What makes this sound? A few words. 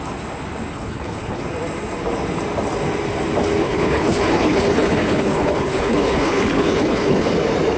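train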